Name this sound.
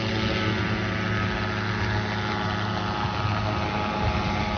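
paramotor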